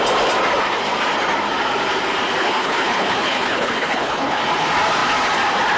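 Freight train rolling past, a loud steady noise of wagon wheels running on the rails.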